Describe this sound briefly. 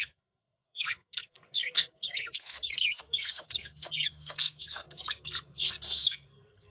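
Budgerigars chattering: rapid, scratchy high-pitched chirps and squeaks.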